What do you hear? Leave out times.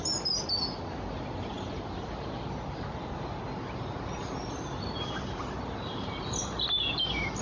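European robin singing.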